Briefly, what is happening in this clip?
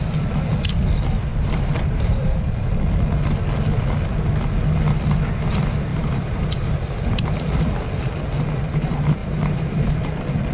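Ride noise from a GoPro mounted on a moving bicycle: a steady low rumble and hum of tyres on tarmac and frame vibration, with a few small clicks and rattles now and then.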